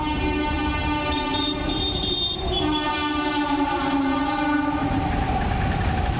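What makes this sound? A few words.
freight train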